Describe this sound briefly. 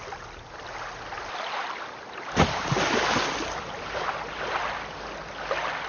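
Rushing, splashing water in surges.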